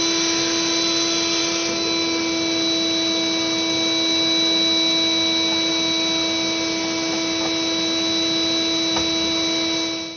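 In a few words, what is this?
vacuum cleaner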